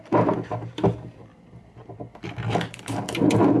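Cut rubber balloon being stretched over the rim of a small metal can to close it as a lid, the rubber rubbing against the metal, with handling knocks. Short rustles at the start, a lull, then a longer stretch of rubbing near the end.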